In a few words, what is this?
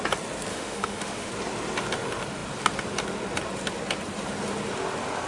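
ship engine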